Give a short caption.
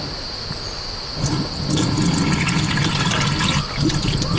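Tropical forest dawn ambience: a steady high insect drone.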